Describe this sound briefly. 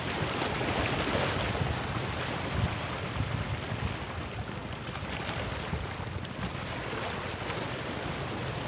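Small sea waves washing and splashing against the rocks at the foot of a seawall, in uneven surges, with wind rumbling on the microphone.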